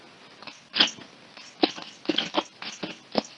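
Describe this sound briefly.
Plastic organiser tray and cardboard tiles being handled: irregular clicks, taps and light rattles.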